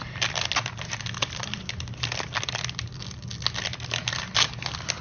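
The wrapper of a Donruss basketball trading-card pack crinkling and tearing as it is opened by hand: a fast, irregular run of small crackles.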